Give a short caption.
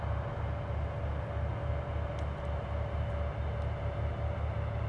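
A steady low mechanical drone with a constant hum running through it, unchanging throughout.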